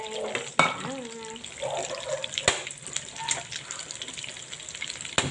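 A pot of fish broth bubbling at the boil while a metal ladle scoops and pours the liquid, with three sharp knocks of the ladle against the pot.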